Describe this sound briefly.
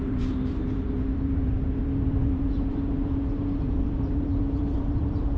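Car driving along, with a steady engine drone that drifts slightly up and down in pitch over a low rumble of road noise.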